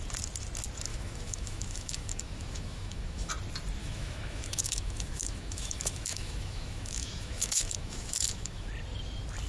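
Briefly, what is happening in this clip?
Cast net being handled as the catch is picked out of the mesh.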